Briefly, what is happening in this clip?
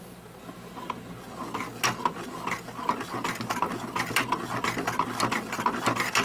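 Hand-cranked 3D-printed plastic Scotch yoke dual-piston model: the crank pin sliding through the slider drives the connecting rods and pistons back and forth in their cylinders, giving a rapid run of light plastic clicks and rattles.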